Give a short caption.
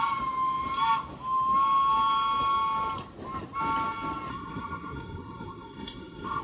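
Subway train wheels squealing on the rails.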